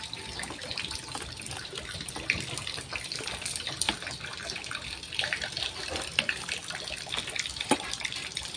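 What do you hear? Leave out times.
Sticky rice-flour dough being kneaded by hand in a steel bowl: faint wet squishing with small clicks.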